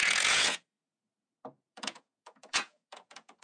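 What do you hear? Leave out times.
Small neodymium magnetic balls clicking sharply as they snap onto one another, layer on layer.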